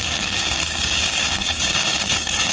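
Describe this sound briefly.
MIG welder arc crackling and sputtering as a new steel floor pan panel is welded into the car body. It comes in separate runs.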